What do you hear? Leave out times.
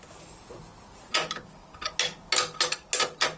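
A ratchet wrench clicks in quick, uneven runs as bolts are turned on a metal lathe's leadscrew end bracket.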